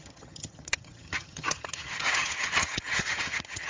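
Campfire crackling with many sharp pops, and the foil over a pan of popcorn kernels and butter crinkling as it is held in the flames with tongs. A steady hiss sets in about halfway through.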